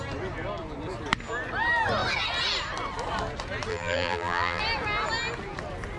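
A baseball bat hitting a pitched ball with one sharp crack about one and a half seconds in, followed at once by spectators yelling and cheering loudly in bursts.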